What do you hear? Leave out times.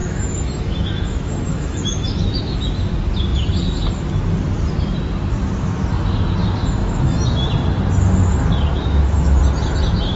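Birds chirping repeatedly in short, scattered calls over a low steady hum.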